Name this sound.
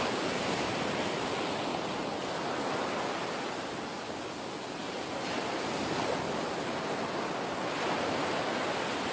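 ocean waves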